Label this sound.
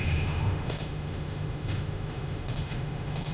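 computer mouse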